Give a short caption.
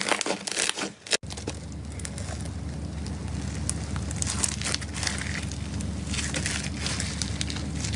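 Slime being pressed and kneaded by hand, making rapid, irregular crackling and popping clicks.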